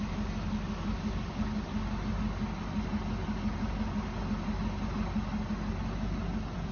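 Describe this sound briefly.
Chevrolet 6.2-litre LS3 V8 with an LS9 camshaft, marinised in a boat, running at a steady idle on its first run after the engine swap.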